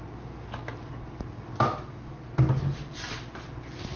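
Light kitchen handling sounds: a few sharp clicks and knocks as a plastic olive oil bottle is capped and set down and a wooden spoon is picked up, the loudest knock about two and a half seconds in with a brief hiss, over a low steady hum.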